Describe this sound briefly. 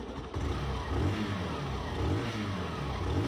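Hero Glamour Xtec's 125 cc air-cooled single-cylinder four-stroke engine running through its new exhaust silencer.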